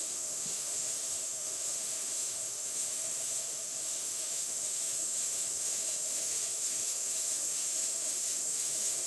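Compressed-air spray gun hissing steadily as it sprays wood polish onto a carved wooden door, with a steady hum underneath. The hiss cuts off suddenly near the end.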